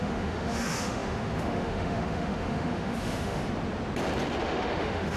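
A heavily loaded barbell, about 530 lb on bumper plates, set down on the lifting platform at the end of a deadlift rep: a sudden loud thud with a short rattle dying away, about three-quarters of the way through. Underneath is a steady background hum.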